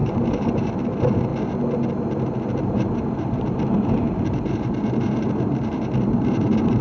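Steady low rumble of a running vehicle, with no distinct knocks or changes.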